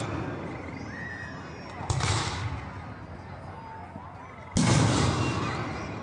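Aerial fireworks shells bursting: two sharp booms, about two and five seconds in, each trailing off in a rolling echo.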